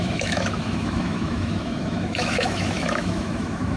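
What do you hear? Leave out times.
Water poured from a bowl into a pressure cooker pot of fried moong dal and masala, a steady splashing pour.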